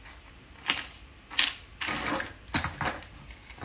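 Irregular small clicks and taps of 3D-printed plastic track links being handled and snapped onto a small robot's wheel.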